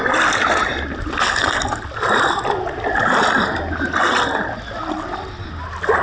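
A swimmer's strokes splashing in river water, a run of soft splashes about once a second.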